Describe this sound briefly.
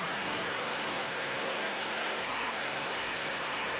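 Two-wheel-drive pulling truck's supercharged engine running flat out under load as the truck drags a weight-transfer sled, loud and sustained.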